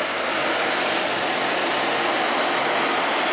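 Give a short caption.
Hino 500 diesel box truck driving close by: a steady, loud rush of engine and road noise with a faint high whine.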